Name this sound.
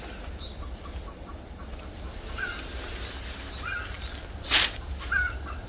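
bird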